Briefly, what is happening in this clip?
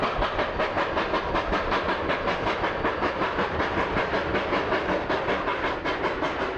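A running train.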